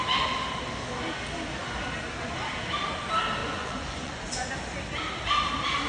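A basenji giving a few short, high-pitched, held cries, spread through the stretch, over the chatter of a crowd.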